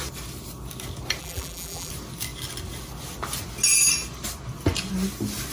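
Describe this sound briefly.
Metal fork clicking and scraping on a plate while cutting waffles.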